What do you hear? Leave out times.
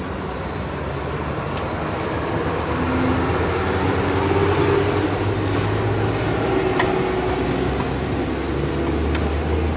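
Light metal clicks and clinks from a hand pick working at a tapered roller bearing in a rotavator gearbox gear.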